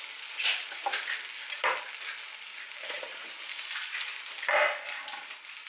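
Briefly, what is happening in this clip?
Food sizzling in a frying pan while a utensil stirs it, with scattered clicks and knocks against the pan.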